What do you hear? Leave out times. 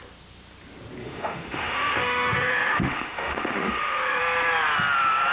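Robotic toy frog's small electric motor and gears whirring as it moves its legs and body.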